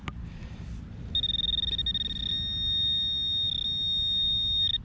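Handheld metal-detecting pinpointer sounding its alert: a high-pitched tone that starts about a second in as a rapid pulsing beep, then turns into a steady solid tone, the sign of the probe closing right on a metal target in the hole. It cuts off just before the end.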